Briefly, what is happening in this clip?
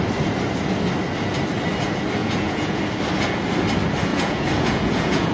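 Loaded two-tier car-carrier freight wagons rolling past: a steady rumble of steel wheels on rail.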